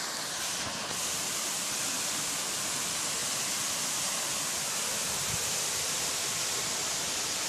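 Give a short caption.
Small waterfall pouring down a rock face into a pool: a steady rush of falling, splashing water.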